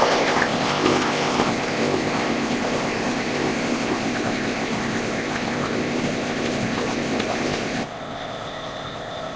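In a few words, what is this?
stream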